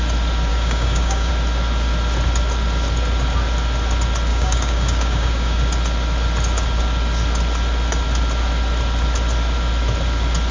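Typing on a computer keyboard: quick, irregular key clicks, with a strong steady low hum and hiss underneath.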